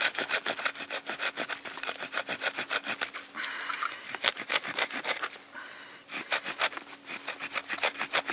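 Saw teeth on the spine of a TOPS Tom Brown Tracker knife rasping back and forth through a wooden stick, cutting a notch. The strokes come fast and even, about five or six a second, with a brief pause about five and a half seconds in.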